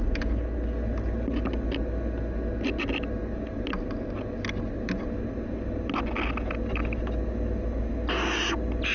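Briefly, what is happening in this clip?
Barn owls in a nest box giving a dozen or so short, raspy hissing calls at irregular intervals. Many sharp clicks and scratches from the owls moving right against the microphone come between them.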